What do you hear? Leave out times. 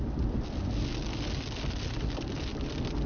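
Car driving in heavy rain, heard from inside the cabin: engine and road noise with the engine note rising and falling, and raindrops ticking on the windshield and roof.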